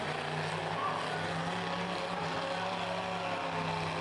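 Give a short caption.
Several demolition derby cars' engines running and revving together in one loud, steady din.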